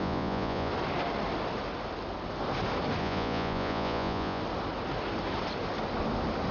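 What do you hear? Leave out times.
Sea waves breaking and washing up the shore.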